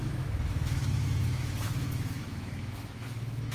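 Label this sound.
rumble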